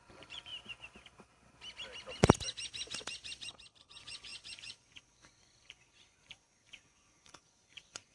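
Birds chirping in quick repeated calls for a few seconds, with one sharp knock about two and a half seconds in, the loudest sound. After that come scattered soft clicks over a faint steady insect trill.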